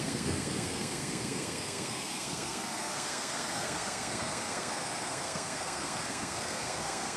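Steady, unbroken rush of falling water from a tall waterfall and the river below it in a rocky gorge.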